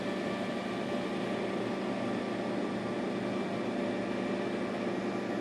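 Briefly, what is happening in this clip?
Laser cutter running while it cuts half-inch birch: a steady mechanical whir and hum with a few held tones in it.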